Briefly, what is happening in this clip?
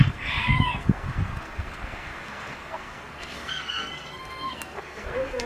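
Backyard chickens.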